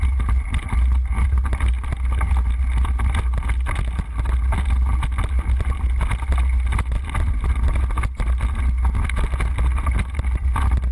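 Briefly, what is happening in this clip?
Wind buffeting the microphone of a camera riding on a mountain bike on a dirt singletrack: a loud, steady low rumble with constant irregular rattling and clatter from the bike and tyres over the rough trail.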